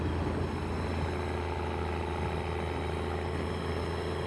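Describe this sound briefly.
Belarus MTZ 3022 tractor's diesel engine running steadily under load as it pulls a disc harrow through the soil.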